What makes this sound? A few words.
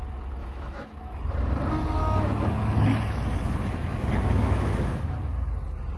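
pickup truck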